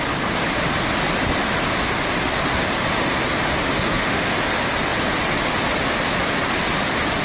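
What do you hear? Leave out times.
Water from a small dam release rushing down a concrete spillway and churning into white foam.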